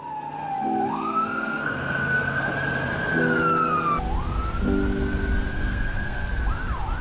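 Emergency vehicle siren wailing: the pitch sweeps slowly up, holds and drops back twice, then gives two quicker sweeps near the end. From about halfway a low rumble runs under it.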